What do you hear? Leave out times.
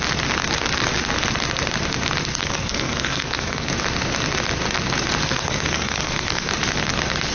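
Steady, dense patter of rain on a surface, thick with small crackling clicks.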